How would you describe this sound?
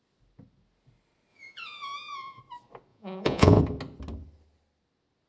Soundscapes > Indoors
Creaking wooden door v08
Creaking wooden room door closes